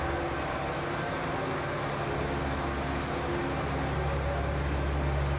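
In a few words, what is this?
diesel train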